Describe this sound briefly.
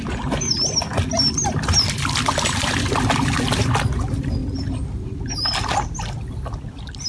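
Dogs swimming in a lake: water splashing and lapping around their paddling, with a dog's short high whines now and then.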